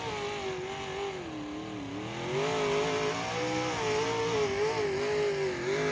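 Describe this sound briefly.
Pulling vehicle's engine running at high revs under load during a pull.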